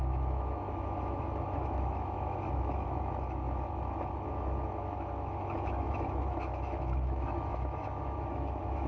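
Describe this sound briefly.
ATV (quad bike) engine running steadily while being ridden on a dirt road.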